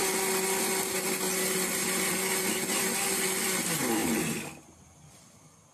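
Electric mixer-grinder running steadily, grinding crab claws with a little water, then switched off about four seconds in, its motor whine falling in pitch as it spins down.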